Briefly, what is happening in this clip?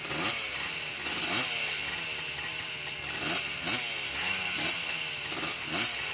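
Two-stroke three-wheeler engines idling.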